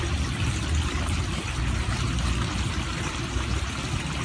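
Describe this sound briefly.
Steady trickling and splashing of water running into a garden pond over rocks, with a low rumble underneath.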